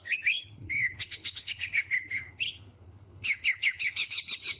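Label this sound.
leafbird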